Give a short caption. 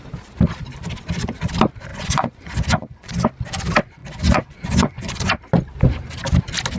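Chef's knife working on a wooden chopping board, slicing through an apple and cutting the skin off a celeriac.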